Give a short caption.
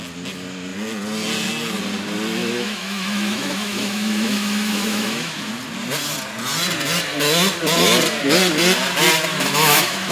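Dirt bike engines revving up and down through the gears as riders lap a muddy track. The sound is quieter early on.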